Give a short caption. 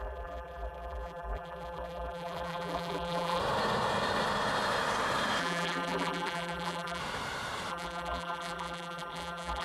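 Electric freight train passing close by.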